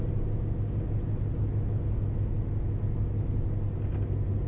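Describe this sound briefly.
Scania R450 lorry's 13-litre six-cylinder diesel engine running steadily on the move.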